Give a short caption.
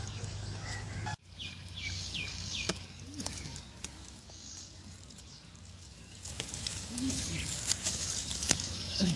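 Wild birds chirping and calling in short bursts.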